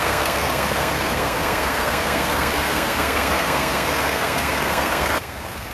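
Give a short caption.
Steady rain falling on the tarp overhead, a dense even hiss.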